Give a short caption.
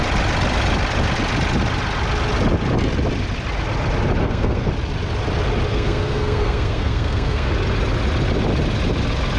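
Ford 3000's 2.9-litre three-cylinder diesel engine running steadily, heard close up, while the tractor pulls a two-furrow mounted plough.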